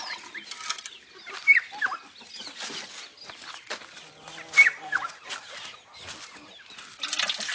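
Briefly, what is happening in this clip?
Poultry calling: a long run of rapid clucks.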